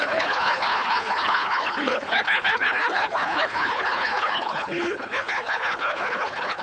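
A crowd of people laughing hard together, many voices overlapping, with rapid ha-ha-ha cackles, as the reaction to the punchline of a joke.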